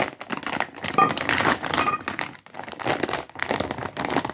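A plastic packaging bag crinkling and crackling in the hands, in irregular bursts with a brief pause about halfway through, as a sealed motorcycle rear sprocket inside it is turned over.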